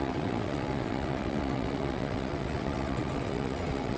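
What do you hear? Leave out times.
Container freight train rolling past, with the steady rumble of its wagons on the track.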